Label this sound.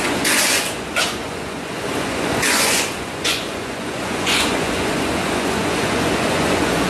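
packing tape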